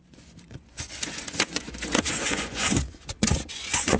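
Cardboard boxes and the packed parts inside them being rummaged through and handled: irregular scraping, rustling and knocking that starts about a second in.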